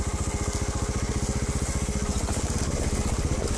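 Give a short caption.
Trials motorcycle engine running at low revs on a steep descent, with several brief rises in revs, and the tyres crunching over dry leaves and twigs.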